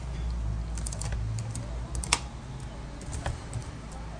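Typing on a computer keyboard: irregular key clicks, one louder about halfway through, over a low steady hum.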